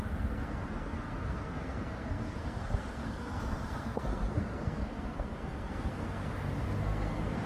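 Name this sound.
wind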